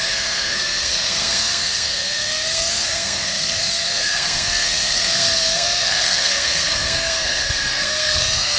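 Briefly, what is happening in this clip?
Toy quadcopter's electric motors and propellers whining as it lifts off and settles on the water, the pitch wavering as the throttle changes.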